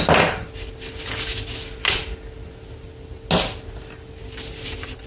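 A sheet of paper rustling as it is handled: two short rustles at the start, another about two seconds in and one more about three and a half seconds in.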